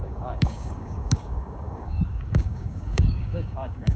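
Soccer ball struck by players' feet in a quick passing drill: four sharp thuds, the loudest a little past the middle.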